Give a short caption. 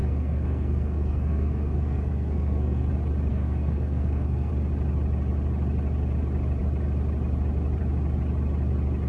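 Car engine idling steadily while the car stands still, a low, even hum heard from inside the cabin.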